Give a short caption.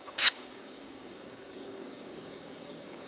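Steady high-pitched insect trilling over the forest, with two short runs of bird chirps.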